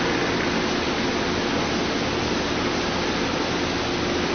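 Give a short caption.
Steady mechanical noise.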